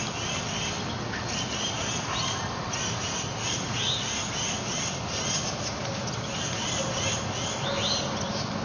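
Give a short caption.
Wild birds calling in woodland: repeated short chirps and chattering runs, some with quick falling notes, over a faint steady low hum.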